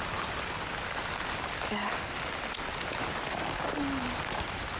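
Steady outdoor ambient hiss, with a few faint brief sounds and a sharp click about halfway through.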